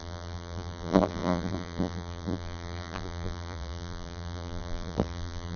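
A few faint, scattered taps and knocks over a low steady hum, the loudest about half a second in.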